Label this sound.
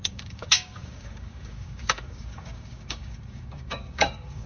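impact wrench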